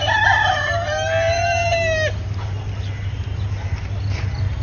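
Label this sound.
rooster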